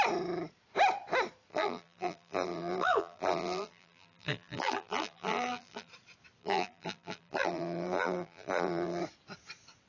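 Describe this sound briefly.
Small black dog barking in a rapid string of short barks and yips, several of them arching up and down in pitch.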